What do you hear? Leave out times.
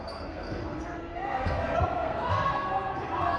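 A basketball bouncing on a hardwood gym floor during a game, amid overlapping voices of players and spectators. Everything echoes in the large hall.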